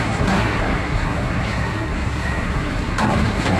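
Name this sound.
boat hoist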